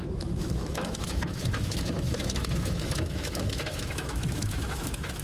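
Tornado winds and heavy rain beating on a car, heard from inside it: a constant deep rumble of wind with a dense patter of drops and small impacts.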